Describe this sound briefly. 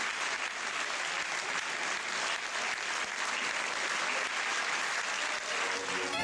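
Audience applauding: dense, steady clapping that starts just after a violin and piano piece ends.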